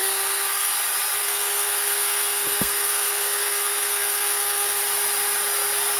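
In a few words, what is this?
die grinder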